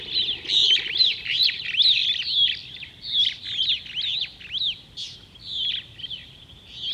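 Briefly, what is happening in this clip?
Birds chirping.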